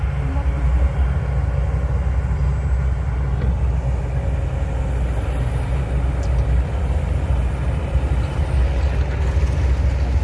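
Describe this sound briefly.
Kobelco SK200 hydraulic excavator's diesel engine running steadily under working load as the machine digs and swings, a continuous low rumble.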